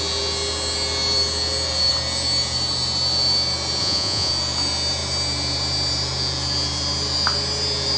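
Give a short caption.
Bosch Maxx 6 VarioPerfect washing machine spinning at top speed, about 1400 rpm: a steady motor hum with a thin, steady high whistle. The whistle comes from newly replaced carbon brushes in the motor that are still bedding in.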